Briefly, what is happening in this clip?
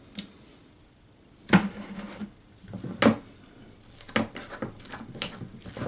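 A metal fork clinking and scraping against a plastic food-processor bowl and a stainless steel mixing bowl as minced sausage meat is scraped out and stirred, in irregular clatters with a couple of short pauses.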